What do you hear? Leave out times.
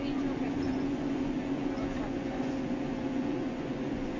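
Interior of a moving electric tram.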